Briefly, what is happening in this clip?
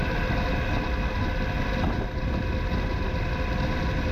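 Triumph Thunderbird LT's parallel-twin engine running steadily under heavy wind and road rush on a camera mounted low by the front wheel.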